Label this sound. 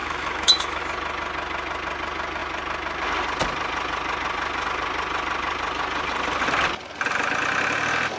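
tractor engine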